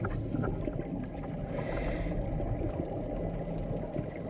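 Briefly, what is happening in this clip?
Muffled underwater sound during a scuba dive: a low rumble of water noise with scattered crackling clicks.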